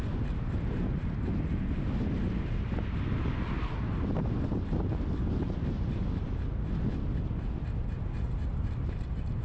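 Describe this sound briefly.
Heavy wind buffeting on the camera microphone of a speed e-bike riding at about 30 km/h into a hard wind.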